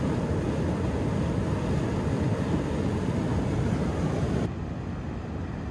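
Rushing whitewater rapids, a steady, even roar of water. It jumps louder just after the start and drops to a quieter rush about four and a half seconds in.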